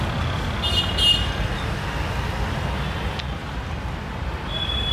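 Roadside traffic noise: a steady low rumble of passing road traffic. A short high-pitched horn toot comes about a second in, and a steady high tone begins near the end.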